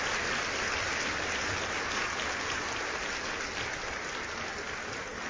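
Audience applauding, a dense steady clapping that gradually fades.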